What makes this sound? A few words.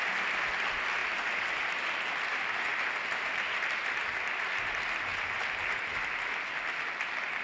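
audience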